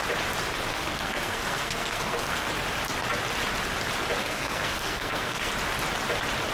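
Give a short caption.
Steady soft hiss dotted with many small, irregular ticks, like rain pattering on a surface.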